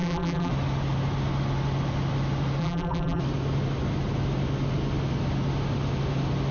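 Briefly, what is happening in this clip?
Robinson R44 helicopter in flight: a loud, steady drone of rotor and engine with a constant low hum.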